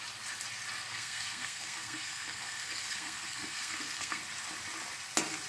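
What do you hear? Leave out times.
Chopped onions, curry leaves and ginger-garlic paste sizzling steadily in hot oil in a kadhai while a wooden spoon stirs and scrapes them around the pan.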